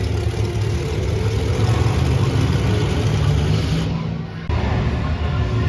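Monster truck engine running loudly, its low note growing stronger through the middle. The sound breaks off abruptly about four seconds in, then a different loud sound comes back.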